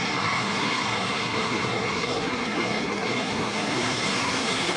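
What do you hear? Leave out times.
Southwest Boeing 737-800's two CFM56-7B turbofans spooling up to takeoff thrust.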